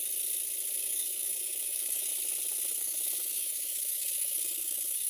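Stuart Twin Launch twin-cylinder model steam engine running fast in reverse on compressed air: a rapid, even run of exhaust beats over a steady hiss of air.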